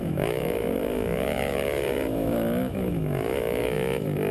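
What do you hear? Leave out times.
KTM dirt bike engine revving up and down as it rides a sandy, bumpy motocross track, its pitch rising and falling with each throttle change and gear shift.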